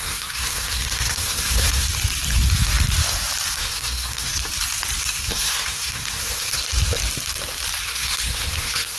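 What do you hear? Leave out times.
Bacon and eggs sizzling in a frying pan over a wood campfire, with scattered pops and crackles.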